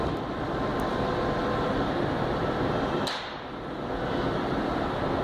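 Steady machinery noise of a woodworking factory's sanding shop, with a sharp click about three seconds in.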